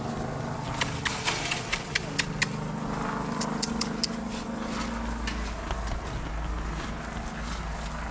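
Motor vehicle engine running steadily while moving, with a run of sharp clicks and rattles in the first half and a deeper rumble from about five seconds in.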